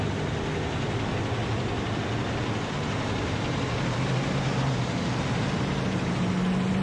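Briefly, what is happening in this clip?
Versatile DeltaTrack 570 tractor's diesel engine running steadily under load while the J&M grain cart's auger unloads corn into a semi trailer.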